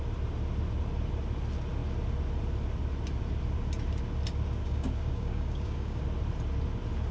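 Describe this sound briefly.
Fire engine's diesel engine idling steadily.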